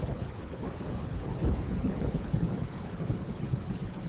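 Heavy rain pouring with deep, rolling thunder rumbling underneath.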